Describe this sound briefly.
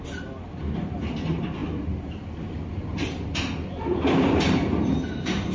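Mercedes-Benz OH 1626 coach's diesel engine running as the bus creeps up a steel ferry loading ramp. Its wheels roll over the ramp plates with several loud knocks and clanks.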